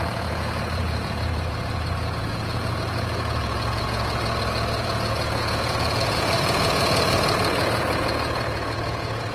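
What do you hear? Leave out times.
Diesel engine of a 2006 Freightliner single-axle truck tractor running steadily.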